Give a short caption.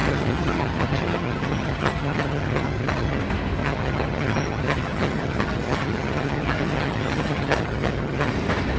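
Reading Blue Mountain & Northern freight train passing.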